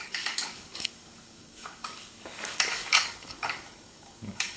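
Plastic parts of a toy tricycle clicking, knocking and scraping irregularly as they are handled and fitted together during assembly.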